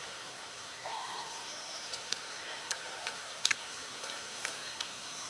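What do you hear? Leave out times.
Outdoor rural background with faint bird chirps and a few scattered sharp clicks.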